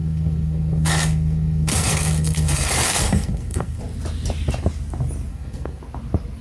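Thin plastic bags crinkling and rustling as a kitten pounces and hops on them: a short rustle about a second in, then a longer, louder stretch of crinkling a second later.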